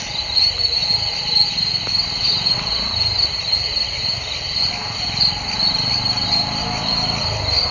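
Crickets chirping in a steady high chorus, with a low rumble underneath.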